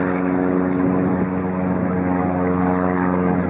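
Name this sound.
propeller plane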